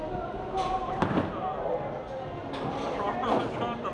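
A single sharp crash about a second in, among the clatter of a bowling alley, with voices around it.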